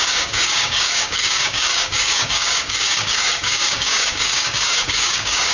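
220-grit sandpaper in a hand sanding block rubbed back and forth over a stained quilted maple guitar top, a steady rasping at about two to three strokes a second. It is sanding the dark stain back off the surface, leaving it in the end grain to bring out the figure.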